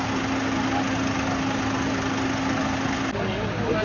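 A vehicle engine idling steadily with a constant hum, which cuts off abruptly about three seconds in.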